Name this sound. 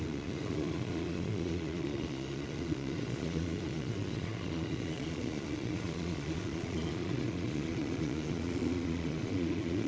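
commuter train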